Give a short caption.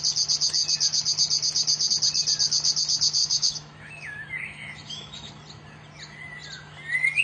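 River warbler singing.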